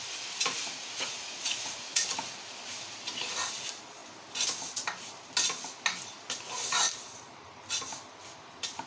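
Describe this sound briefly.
Spatula stirring sugared vermicelli in a nonstick pot: irregular scrapes and knocks against the pan.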